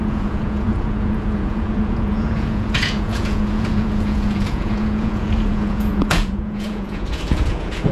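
Steady mechanical hum over a low rumble, broken by a knock about two and a half seconds in and a sharper click about six seconds in; the hum's tone stops about six and a half seconds in.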